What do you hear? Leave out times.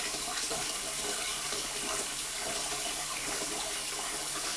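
Wooden spoon stirring a thin glutinous rice paste in a plastic basin: a steady, watery swishing with a few clicks of the spoon.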